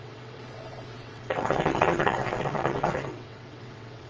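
Hookah water bubbling and gurgling as smoke is drawn through the hose, for about two seconds starting one and a half seconds in, over a steady low hum.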